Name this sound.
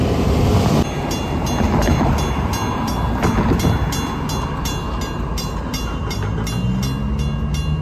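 crossing bell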